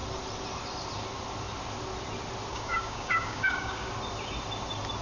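Wild turkey hen yelping: a quick series of about three short yelp notes about three seconds in.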